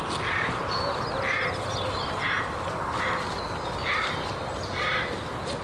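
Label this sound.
crow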